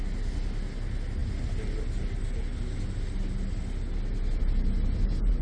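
A harbour ferry's engines running under way, a steady low drone heard from the open deck, growing a little louder about four and a half seconds in.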